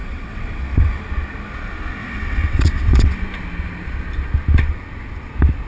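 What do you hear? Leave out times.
Bicycle rolling along a paved sidewalk: a steady low rumble from the tyres and frame carried into the camera, with several sharp knocks as the wheels hit bumps and paving joints.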